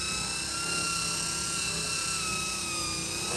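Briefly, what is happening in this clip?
Corded angle grinder running off a portable power station, grinding the van's rear step down to bare metal: a steady high whine over a hiss.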